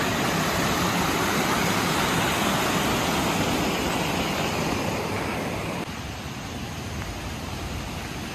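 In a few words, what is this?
stream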